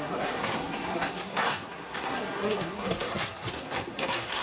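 Stainless steel food trays clattering as they are tossed onto a pile of trays in a bin: a series of sharp metal clanks, the loudest about one and a half seconds in and a quick run of them near the end.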